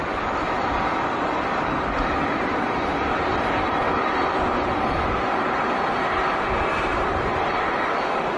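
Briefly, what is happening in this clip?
Air Canada Boeing 777-200LR's GE90 turbofan engines running steadily as the airliner taxis, a continuous jet rumble with a faint steady whine over it.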